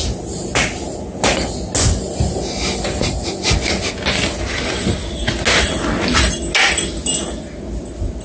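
A baby crawling on a hard floor: scattered light taps and slaps of small hands on the floor, with a couple of sharper knocks past the middle.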